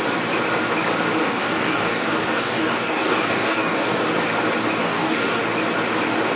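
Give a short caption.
Bench brake lathe running with a steady hum, spinning a heavy-duty truck front brake rotor on its arbor before the cut while the rotor's mounting is checked for runout.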